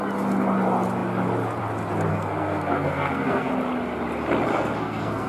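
Supermarine Spitfire's Rolls-Royce Merlin V12 engine and propeller droning overhead in a display flypast, the pitch drifting down and up as it banks and passes.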